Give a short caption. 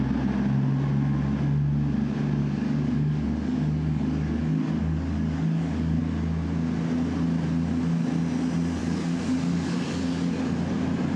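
CrossCountry Voyager diesel-electric multiple unit running into the platform, its underfloor diesel engines droning steadily.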